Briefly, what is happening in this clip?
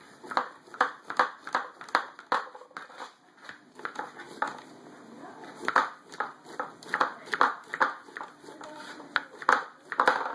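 Chef's knife chopping mushrooms on a cutting board.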